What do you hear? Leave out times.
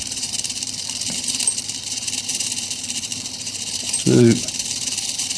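Gilbert kitchen clock's count-wheel strike movement, out of its case with no gong, striking the hour.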